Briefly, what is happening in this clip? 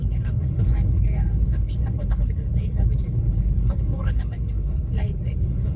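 Steady low rumble of a car's engine and tyres on the road heard from inside the cabin while driving, under a woman talking throughout.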